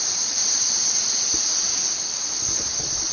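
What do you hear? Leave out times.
Insect chorus in bushland: a steady, high-pitched drone of many insects that never breaks.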